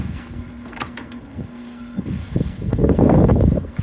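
Wind buffeting a phone's microphone, with a loud rumbling gust near the end, over a faint steady hum. A single sharp click comes about a second in.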